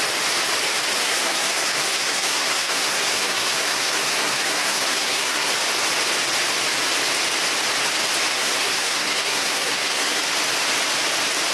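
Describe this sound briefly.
Heavy monsoon rain falling steadily, with water pouring off the roof edge just overhead.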